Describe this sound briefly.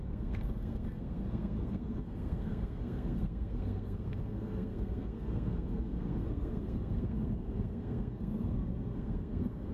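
A car's engine and tyre noise heard from inside the cabin while driving along at a steady pace.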